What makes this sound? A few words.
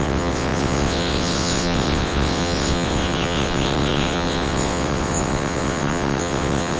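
birds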